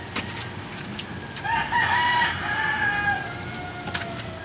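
A rooster crowing once: a single long call starting a little over a second in, held for about three seconds and tailing off toward the end.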